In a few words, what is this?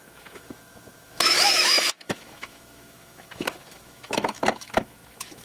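workshop handling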